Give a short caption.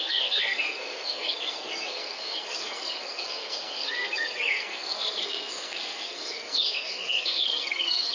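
A chorus of many small birds chirping and whistling over a steady, high insect trill.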